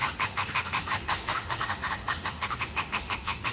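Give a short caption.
A flock of Chilean flamingos calling together.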